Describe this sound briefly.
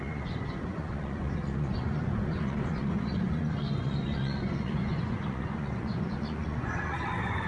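Steady low hum of city traffic at dawn.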